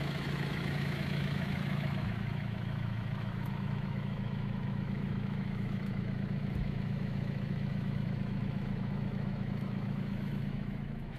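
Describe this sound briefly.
John Deere 6130R tractor's four-cylinder diesel engine idling steadily, a low even hum.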